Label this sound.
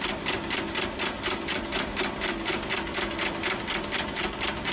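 clicking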